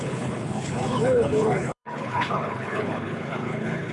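Street market bustle: people talking in the background over a steady hum of noise. The sound drops out for an instant about halfway through, then the same bustle returns.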